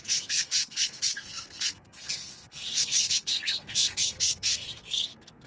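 Budgerigars chirping rapidly, a fast string of short, high calls with a brief break about one and a half seconds in, quieter near the end.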